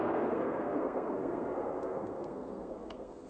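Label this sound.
firework rocket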